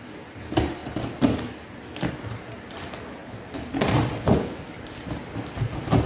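Scissors cutting through the plastic wrap and tape of a cardboard shipping box: a string of irregular, crunching snips.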